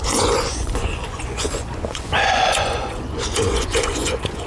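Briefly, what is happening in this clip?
Close-up eating sounds: slurping and chewing mouthfuls of spicy braised chicken with dried radish greens.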